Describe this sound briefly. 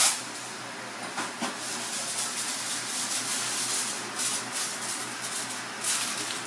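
Aluminium foil being handled.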